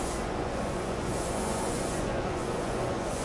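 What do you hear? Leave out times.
Inside a stationary Meitetsu 3700-series electric train car: a steady hiss and low hum from the car's running equipment.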